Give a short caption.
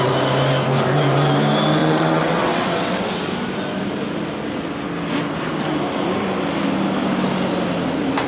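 Historic racing prototype engines, among them Porsche 917 flat-12s, driving hard through a corner one after another, the engine note rising and falling as they lift, change gear and accelerate.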